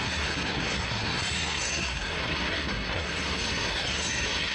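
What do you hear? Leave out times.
Freight train of covered hopper cars rolling past: a steady rumble of steel wheels on the rails, with thin high wheel squeals now and then.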